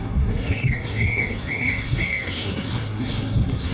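A baby macaque giving four short high squeaks in quick succession, each rising and then falling in pitch, beginning about a second in. Soft low knocks sound underneath.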